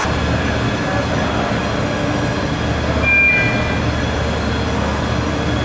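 Steady low mechanical hum of heavy machinery in a large hangar, with a brief high-pitched tone about halfway through.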